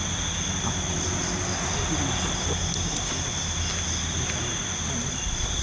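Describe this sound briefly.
Crickets trilling steadily in a night insect chorus, as two unbroken high-pitched tones, over a faint low rumble.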